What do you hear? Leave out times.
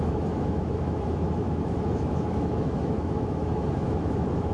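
Cabin noise inside a CRJ700 regional jet, climbing after take-off.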